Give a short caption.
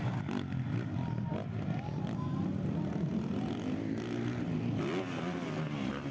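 Motocross dirt bike engines revving up and falling back again and again as the bikes race along the track and take the jumps, with a voice talking over them.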